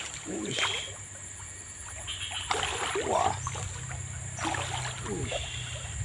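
Hooked giant gourami thrashing at the surface on a fishing line: several separate splashes and sloshes a second or two apart, over a steady high insect drone.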